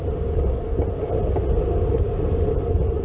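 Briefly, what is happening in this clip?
Steady wind rush and road rumble on the microphone of a camera riding along on a road bike during a race, with no letup.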